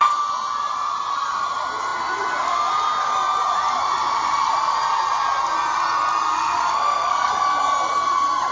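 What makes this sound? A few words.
crowd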